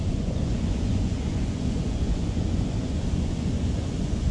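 Steady wind buffeting the microphone: an even low rush with no distinct sounds standing out.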